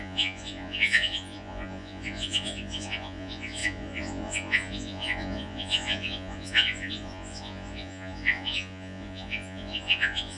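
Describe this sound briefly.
Bubbling, dripping water.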